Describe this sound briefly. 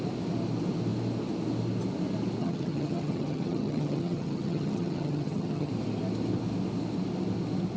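Steady cabin noise inside an Airbus A330-200 taxiing: a low engine hum and rushing air, with a thin steady high whine above it.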